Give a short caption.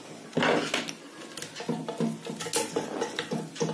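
Irregular clicks, taps and light clatter as hands handle a ceiling fan motor's metal housing, its wires and its capacitor.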